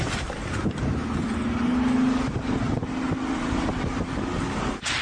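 Car driving at speed, engine and road noise heard from inside the cabin, with a steady engine drone from about half a second in. Just before the end it changes suddenly to wind rushing over the microphone.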